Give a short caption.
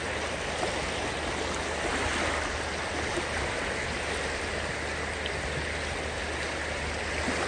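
Small choppy sea waves washing and lapping steadily onto a sandy beach.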